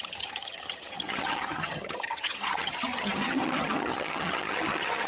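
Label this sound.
fountain water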